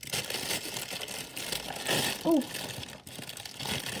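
Plastic wrapper crinkling and rustling as a pop-it fidget toy is handled and unwrapped, with one louder crackle about two seconds in.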